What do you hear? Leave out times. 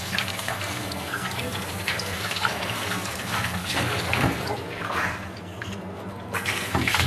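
Kitchen tap running into a stainless steel sink while long vegetable stems are rinsed by hand under the stream, water splashing off the stems and the steel.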